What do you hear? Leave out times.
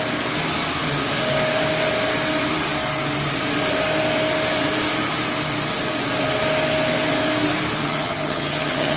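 Upright vacuum cleaner running steadily while being pushed across carpet.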